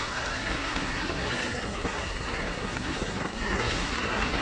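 Steady rushing noise of a mountain bike descending a wet dirt trail at speed: wind over the camera microphone and tyres rolling on the dirt.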